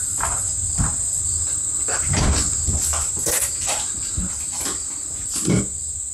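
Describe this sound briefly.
Crickets chirring steadily at a high pitch, with a few scattered knocks and thumps.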